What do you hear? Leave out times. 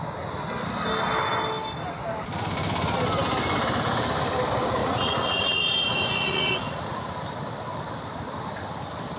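Busy street traffic of motorcycles and autorickshaws running past, with short vehicle horns honking several times.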